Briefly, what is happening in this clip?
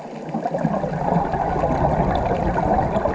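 Scuba regulator exhaust bubbles gurgling and rushing, heard through an underwater camera's microphone.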